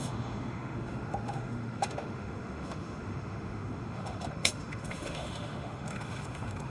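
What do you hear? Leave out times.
Small gas camping stove burning with a steady hiss on its screw-on canister.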